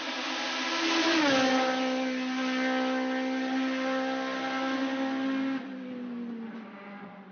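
Hillclimb race car engine running hard at high revs. Its pitch drops sharply about a second in, holds steady, drops again about five and a half seconds in and fades.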